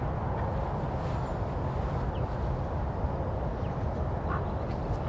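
A steady, even rush of outdoor background noise with a few faint, short high chirps from small birds.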